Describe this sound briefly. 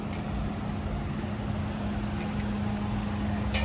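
Street traffic ambience.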